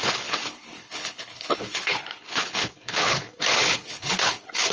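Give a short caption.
Hands sliding and knocking a cardboard core tube along the metal shaft of a plastic-wrap rewinding machine.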